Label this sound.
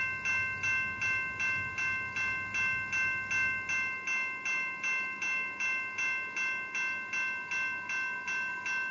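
crossing bell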